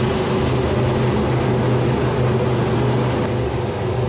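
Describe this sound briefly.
Steady jet engine and airflow noise heard inside a fighter jet's cockpit.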